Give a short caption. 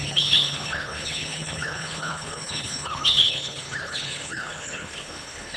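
Wild forest birds calling.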